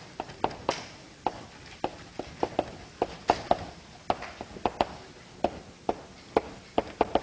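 Chalk tapping and knocking against a blackboard in quick, irregular strokes as lines of code are written out.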